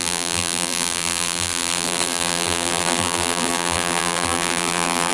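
Handheld gun-shaped red-flame firework (a 'PUBG gun' cracker) burning, its muzzle spraying red flame and sparks with a steady hiss.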